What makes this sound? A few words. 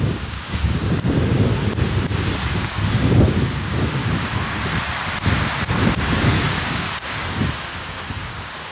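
surf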